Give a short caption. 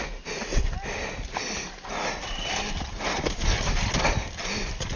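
Mountain bike and rider moving slowly over a rough, rocky trail.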